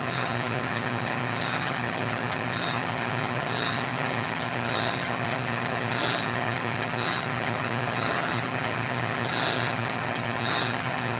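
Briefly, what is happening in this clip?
Belt-driven fly cutter on a rose engine ornamental lathe running steadily with a hum as it cuts a design into an ash workpiece.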